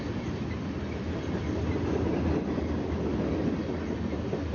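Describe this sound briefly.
Freight train rolling past close by, its steel wheels clattering over the rails in a steady, loud run of clicks.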